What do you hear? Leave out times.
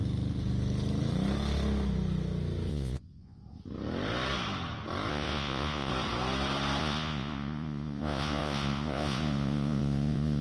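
2022 Can-Am Outlander 850 XMR ATV's V-twin engine, fitted with upgraded CVTech clutching, revving up and falling back several times as the rider accelerates hard and lets off, the pitch climbing high on each pull.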